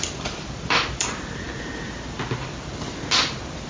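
Small scissors snipping through stamped cardstock: a few faint, sharp snips, the clearest about a second in and again past three seconds.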